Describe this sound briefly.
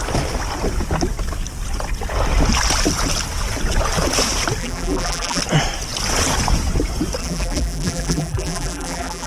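Wind buffeting the microphone over water slapping against a jetski hull, with scattered small knocks of handling gear.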